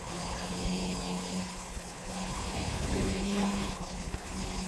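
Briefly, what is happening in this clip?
VW Fun Cup race car's engine heard from onboard at racing speed.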